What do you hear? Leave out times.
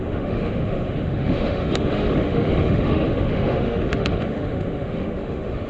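Wind buffeting the camera microphone and tyre rumble from a mountain bike riding fast along a dirt trail, a steady heavy rush throughout.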